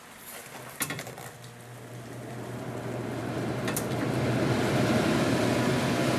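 A range hood's blower fan is switched on with a few clicks about half a second in, then spins up into a steady rush of air with a low hum, building over the next few seconds. Another click comes about three and a half seconds in as the hood's speed setting is changed.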